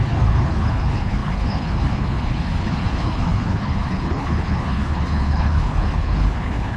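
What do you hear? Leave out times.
City street traffic: passing cars give a steady low engine and tyre rumble.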